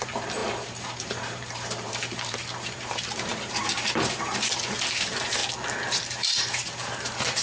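English Bulldog puppies moving about on newspaper bedding and being handled: paper rustling and scuffling with scattered clicks, a knock about three and a half seconds in and a sharp crackle about six seconds in.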